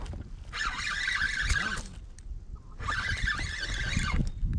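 Spinning reel whirring in two bursts of a second or so each while a hooked walleye is played on the rod.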